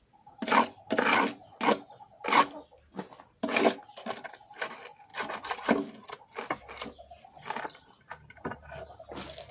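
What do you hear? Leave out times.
Irregular knocks and scrapes as the mold is pried and broken out of a freshly cast cement washboard sink.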